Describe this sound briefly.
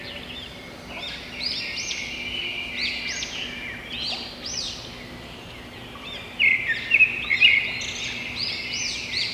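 Songbirds singing.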